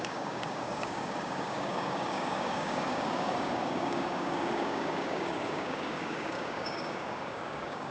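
A vehicle passing at a distance: a steady rumble that swells through the middle and then fades.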